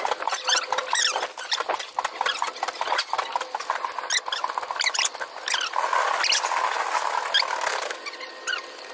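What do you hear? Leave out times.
Small hard wheels of a pushed cart or rolling luggage rattling and squeaking over concrete paving, a fast run of clicks that goes on throughout.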